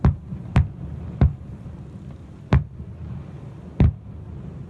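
Aerial firework shells bursting: five sharp booms at uneven intervals over about four seconds, with a steady low rumble underneath.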